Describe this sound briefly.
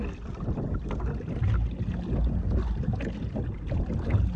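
Wind buffeting the microphone over sea water sloshing and splashing against the hull of a small outrigger canoe, a steady rushing noise heaviest in the lows.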